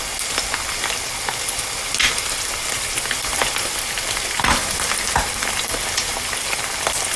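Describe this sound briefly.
An egg frying in a pan: a steady sizzle with sharp pops and crackles at irregular intervals, a few of them much louder.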